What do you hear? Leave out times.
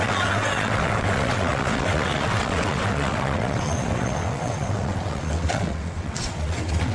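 Steady, loud engine and road noise of a moving police patrol car, heard from on board the car as it drives along the street.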